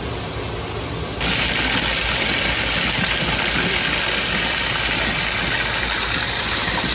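Garden hose running water into a shallow inflatable paddling pool: a steady gushing hiss, louder from about a second in.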